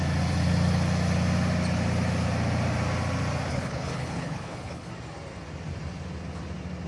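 Diesel engine of a tandem-axle semi truck tractor running steadily as the truck drives slowly. The low engine note fades from about three and a half seconds in as the truck moves off.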